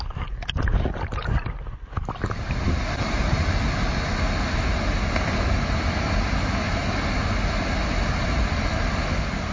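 Muffled underwater bubbling and clicking for about three seconds, then the steady rush of a waterfall and river pool.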